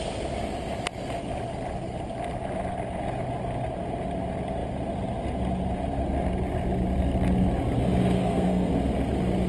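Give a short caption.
Traffic and riding noise from a bicycle-mounted GoPro action camera on a city street: a steady hum and rush.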